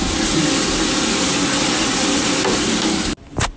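Shower running behind a partly open bathroom door: a steady hiss of spray that cuts off abruptly about three and a half seconds in, followed by a single sharp click.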